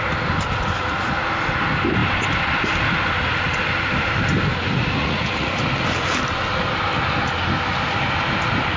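Fendt 936 tractor and CLAAS Quadrant 5300 FC large square baler working in straw: a steady drone of engine and baler machinery. Irregular low thuds run through it, and a sharp clank comes about six seconds in.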